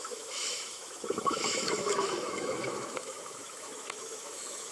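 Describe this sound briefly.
A scuba diver breathing through a regulator underwater over several slow breaths.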